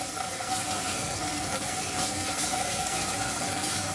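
Meat and potato curry simmering in an aluminium pot on a gas stove: a steady, watery bubbling hiss while the masala cooks down.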